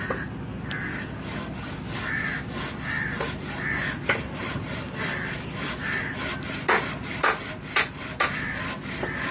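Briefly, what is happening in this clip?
Short bird calls repeating over and over, with many sharp clicks or taps at irregular intervals that are the loudest sounds.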